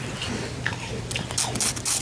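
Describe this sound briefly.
A rabbit biting and chewing a slice of raw apple held out by hand: faint, crisp little crunches.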